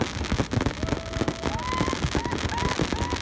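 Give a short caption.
Fireworks display going off in a dense, continuous run of bangs and crackles.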